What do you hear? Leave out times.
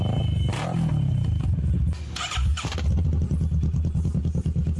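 Kawasaki Ninja 650's parallel-twin engine revved in repeated blips through several aftermarket slip-on mufflers in turn, its pitch rising and falling with each blip. Short sharp cracks come now and then.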